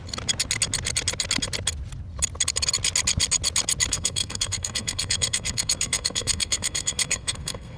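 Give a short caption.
Hand ratchet clicking rapidly in long runs as it spins nuts down onto the studs of a truck wheel hub.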